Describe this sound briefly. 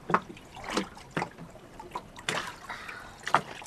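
Small wavelets lapping against the hull of an anchored sailboat, a run of irregular soft splashes and trickles.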